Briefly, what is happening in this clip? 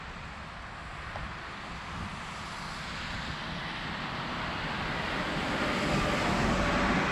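Wind buffeting the microphone of a camera on a moving bicycle, over traffic noise from the road alongside.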